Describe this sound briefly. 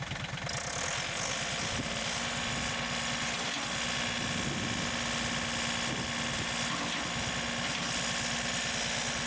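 John Deere 3520 compact tractor's diesel engine running steadily while the tractor, stuck in sand, works its front loader to get free.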